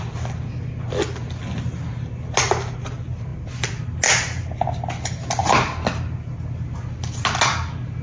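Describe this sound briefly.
Plastic tub lid being worked and pried open by hand.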